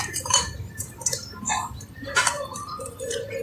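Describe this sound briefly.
Light clicks and metallic clinks of a spin dryer motor's end bracket and bushing being handled and fitted back onto the motor housing.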